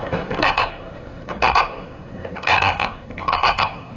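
Short sharp clicks in four quick clusters, about one cluster a second.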